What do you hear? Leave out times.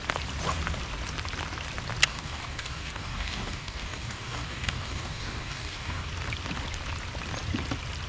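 Steady rain falling on the lake and on rain gear, with scattered drops ticking.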